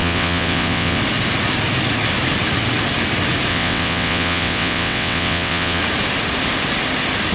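Steady splashing of a large ornamental fountain, its jets of water falling into the basin in an even, unbroken rush.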